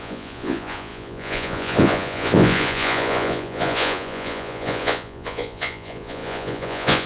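Cardboard shipping boxes being handled and set down, with two solid thumps about two seconds in, then cardboard scraping and rustling, and a run of light clicks and taps near the end.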